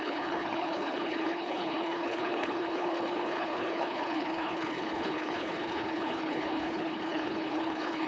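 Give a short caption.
Vevor MX400 mini lathe running steadily with a whine while turning down a hard steel bar.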